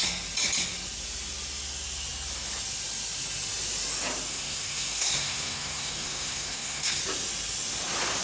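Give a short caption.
Graco AP Fusion polyurea spray gun giving a steady air hiss, broken by short, sharp spray bursts as coating is spotted onto the wall.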